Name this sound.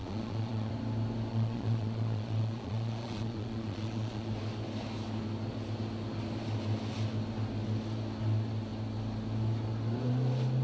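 outboard motor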